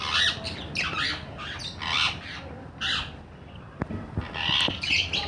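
Caged parrots squawking: a string of short, harsh calls in quick succession, with two sharp clicks near the end.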